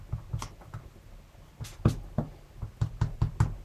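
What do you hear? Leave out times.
Irregular light taps and clicks of a watercolour pencil working the waterfalls on semi-gloss card stock laid on the desk, a dozen or more short knocks at uneven intervals.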